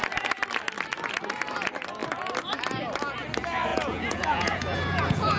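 Voices of players and spectators calling out at a soccer match, with a rapid run of quick knocks in the first half. A steady low hum comes in about halfway.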